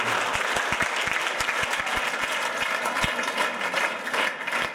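A crowd of schoolchildren clapping hands overhead, a dense steady applause that thins to scattered separate claps near the end.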